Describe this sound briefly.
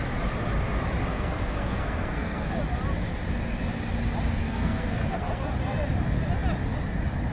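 Roadside traffic noise: vehicle engines running and cars passing, with a crowd's voices faintly in the background.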